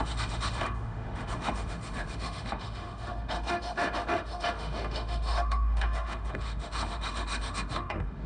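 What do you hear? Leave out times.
Flat metal hand file scraping back and forth in quick strokes on a Mini Cooper's front brake caliper carrier bracket, filing the pad seats clean.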